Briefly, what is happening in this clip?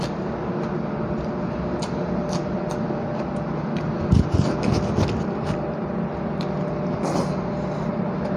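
Eating by hand: fingers mixing rice on a plate.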